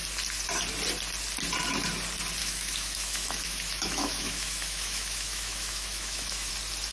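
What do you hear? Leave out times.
Battered chicken pieces deep-frying in hot oil in a metal kadai, a steady sizzle. A metal slotted spoon repeatedly scrapes and clinks against the pan as the pieces are turned and lifted out.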